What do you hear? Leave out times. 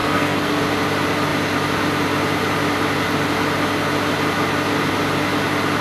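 Microwave oven running, with a steady hum and fan noise and no change in pitch or level, while it heats a microwave boiling cooker on its rotating turntable.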